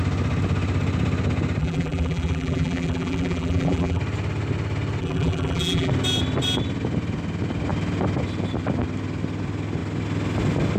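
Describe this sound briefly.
Small vehicle engine, likely an auto-rickshaw's, running steadily while driving, with the body rattling and knocking on a rough road.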